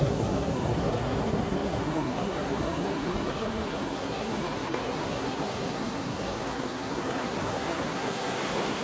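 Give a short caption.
Ocean waves breaking on a shore: a continuous wash of surf.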